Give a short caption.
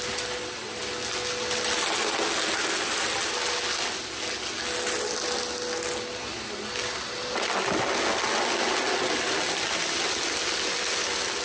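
Upright vacuum cleaner running with a steady motor whine while sucking up a pile of hair, small rubber bands and grit from a rug: the debris rattles and crunches irregularly through the machine.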